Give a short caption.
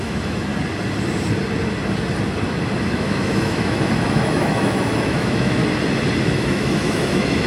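Nishitetsu 5000 series seven-car electric train pulling away and gathering speed: wheel rumble and clatter on the rails, with a faint steady whine, growing louder as the cars pass.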